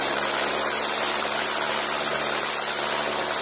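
Aviat Husky A-1C's engine and propeller running steadily as the ski-equipped plane slides across snow, with an even hiss laid over the engine note.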